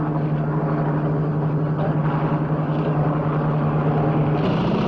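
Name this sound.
engine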